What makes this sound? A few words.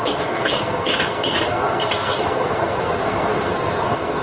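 wok spatula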